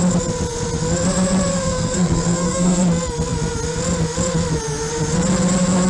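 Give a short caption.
A small FPV racing quadcopter's brushless motors and propellers in flight, heard through its onboard camera: a loud, buzzing hum whose pitch wavers up and down with throttle, with a thin high whine above it.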